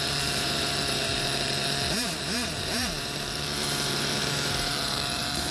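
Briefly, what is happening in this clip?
Small nitro engine of a VRX2 1/8-scale RC buggy, started from the transmitter, running steadily at idle.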